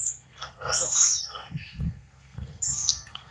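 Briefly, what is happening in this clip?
Baby long-tailed macaque crying loudly.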